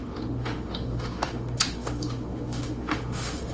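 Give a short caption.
Person chewing and biting fried chicken: scattered short crunches and wet mouth clicks over a steady low electrical hum.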